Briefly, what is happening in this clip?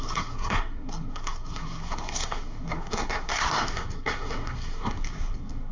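Hands unpacking a box of trading cards: cardboard and plastic wrapping tearing and rustling, with many short clicks and taps as cards and hard card cases are picked up and set down, some in quick clusters.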